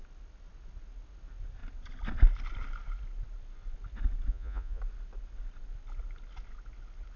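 A hooked pike thrashing and splashing at the water's surface beside the boat. The splashing is loudest at about two to two and a half seconds in, with a second splash a couple of seconds later, over a steady low rumble.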